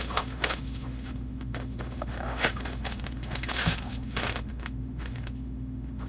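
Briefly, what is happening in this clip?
Topps Museum Collection trading card box and its packaging being opened and handled by gloved hands.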